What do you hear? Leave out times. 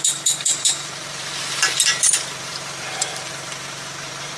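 A quick run of about seven light metallic taps with a ringing tone.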